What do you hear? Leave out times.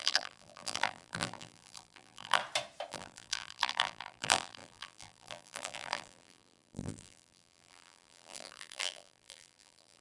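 Handling noise from a small-form-factor desktop PC's sheet-metal case and plastic drive caddies.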